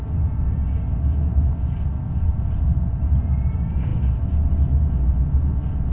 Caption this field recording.
Open air sculpture park in Antalge village. There is a large exposition of large metal sculptures and instaliations. Now you can visit and listen art. Multichanel recording using geophone, contact microphones and electromagnetic antenna Ether.